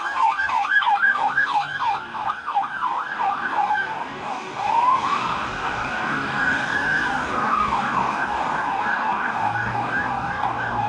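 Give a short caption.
UK police car sirens.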